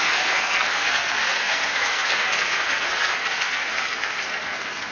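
Tennis crowd applauding, a dense patter of many hands clapping that slowly dies away over the last couple of seconds.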